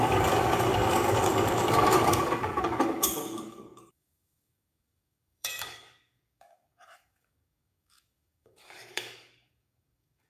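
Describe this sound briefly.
Electric meat grinder running steadily under load as it forces ice cream through its cutting plate, with a low motor hum.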